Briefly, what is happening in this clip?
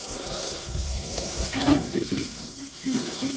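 Water sprinkling from a watering can's rose onto loose soil, a steady splashing hiss.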